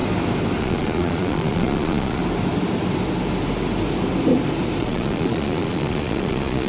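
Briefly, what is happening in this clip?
Plastic hollow corrugated sheet extrusion line running: a steady, continuous machine drone with a thin high whine held on one pitch, and a few faint ticks.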